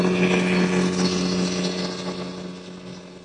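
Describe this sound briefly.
Radio-controlled wheel loader driving past with a full bucket.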